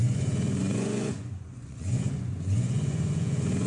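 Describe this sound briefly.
Large vehicle engines revving hard, climbing and falling in pitch again and again under load.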